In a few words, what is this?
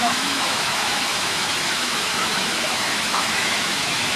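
ambient noise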